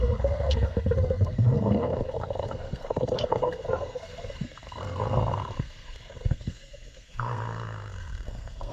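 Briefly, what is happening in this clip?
Muffled underwater sound picked up by an action camera in its waterproof housing: a steady murky wash of water noise broken by irregular knocks and clicks against the housing.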